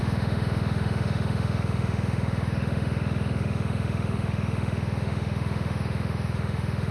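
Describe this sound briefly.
Cub Cadet riding lawn mower's engine running steadily while the mower drives off, growing gradually fainter as it pulls away.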